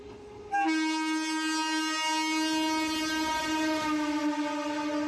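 Kolkata EMU local train running through the station at speed, its approach growing louder until about a second in. Then the horn cuts in with one long, steady blast that is held to the end.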